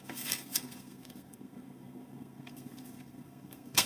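Plastic mail packaging rustling and crinkling as it is handled, with a brief rustle early on, a few faint ticks, and a louder crinkle near the end.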